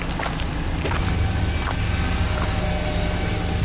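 A car engine running steadily with a low hum, with a few light clicks and a thump just before the sound cuts off near the end.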